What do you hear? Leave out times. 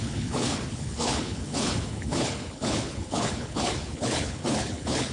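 USATC S160 2-8-0 steam locomotive pulling away from a standstill.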